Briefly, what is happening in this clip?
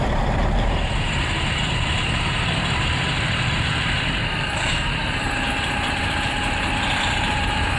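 Diesel semi trucks pulling loaded dump trailers drive past one after another with engines running and tyres on the slushy road.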